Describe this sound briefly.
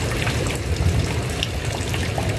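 Heavy rain falling steadily, with a low rumble of thunder underneath.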